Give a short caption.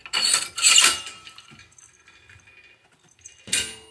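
Orange tabby cat purring.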